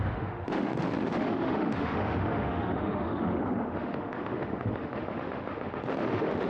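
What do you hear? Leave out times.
Fireworks salute: a dense, continuous crackle and popping of shells bursting.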